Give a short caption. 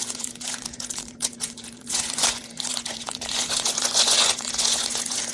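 Plastic packaging crinkling and crackling as a wrapped folding fan is handled and worked open.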